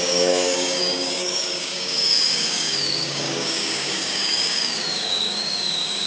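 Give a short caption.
Electric rotary car polisher running, its motor whine wavering up and down in pitch as the pad works over the paint. The sound changes abruptly several times and is loudest in the later part.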